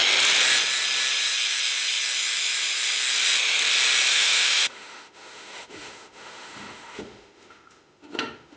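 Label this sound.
angle grinder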